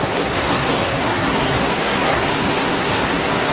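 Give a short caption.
Small waterfall: a mountain stream cascading over granite boulders, a steady, unbroken rush of water.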